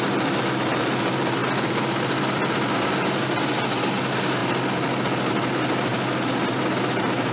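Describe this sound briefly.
Cessna 172's diesel engine and propeller droning steadily in flight.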